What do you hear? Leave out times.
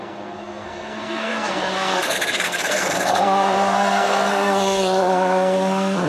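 Rally car engine at full stage pace, growing louder as it approaches.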